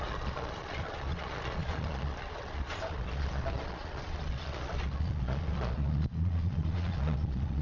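Diesel-hauled train of empty car-carrier wagons rolling past, a steady low rumble with wheels clicking over the rail joints.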